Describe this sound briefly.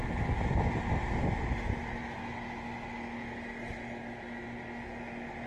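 Outdoor heat pump units running in heat mode: a steady hum of compressor and condenser fan with a constant tone.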